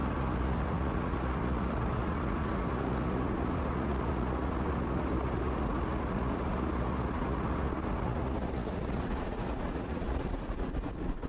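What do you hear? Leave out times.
Yamaha FZ-09's three-cylinder engine running hard at highway speed, under heavy wind rush.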